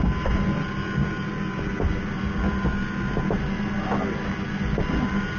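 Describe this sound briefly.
A motor hums steadily, with a few short knocks scattered through it.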